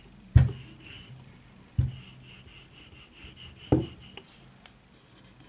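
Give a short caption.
Wooden rolling pin rolling out soft potato dough on a starch-dusted wooden board: a faint rubbing hiss broken by about a dozen scattered wooden knocks and taps.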